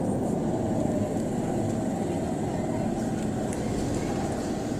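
Berlin U-Bahn train running along an underground station platform, a steady rumble of wheels and traction.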